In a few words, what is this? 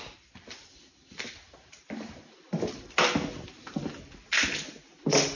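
footsteps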